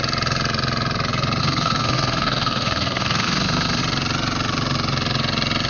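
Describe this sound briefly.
The small engine of a walk-behind farm machine running steadily, its pitch wavering slightly up and down.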